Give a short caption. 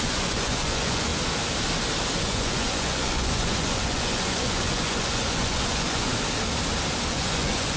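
Waterfall cascading down a rock face: a constant, even rush of falling water with no distinct events. Its spectrum falls off with rising pitch, a natural example of pink (1/f) noise.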